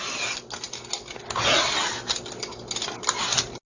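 A hand vegetable peeler scraping long strips of tough skin off an overripe yellow cucumber (nogak), in a few rasping strokes with short gaps between them.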